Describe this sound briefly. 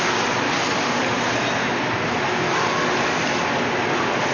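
Steady, loud din of a tractor assembly plant floor: machinery noise on the production line, even and unbroken, with a few faint tones over it.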